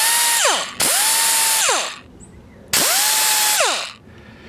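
Pneumatic right-angle die grinder with a cut-off disc, freshly oiled, run free in three short bursts of about a second each. Each time, the air hiss starts and the motor whines up to a steady pitch, then winds down in falling pitch when the trigger is let go.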